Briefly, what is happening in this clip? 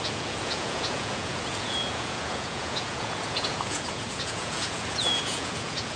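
Outdoor natural ambience: a steady soft rushing noise with small birds chirping now and then.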